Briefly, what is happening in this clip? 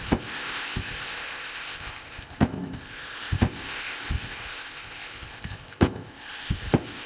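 Aerial fireworks display.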